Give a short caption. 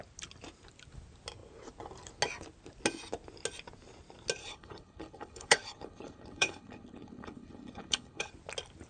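Close-miked metal spoon clinking and scraping against a ceramic plate in irregular sharp clicks, with chewing of crunchy stir-fried celery and bok choy.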